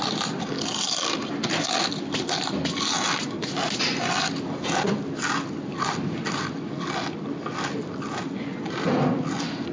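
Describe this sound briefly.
A person chewing crunchy food loudly, with open-mouthed crunching in quick rhythmic strokes.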